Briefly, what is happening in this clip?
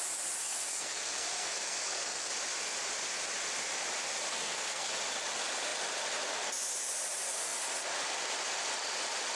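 Live steam model locomotive running with a freight train, steam hissing over the running noise of the engine and cars on the rails.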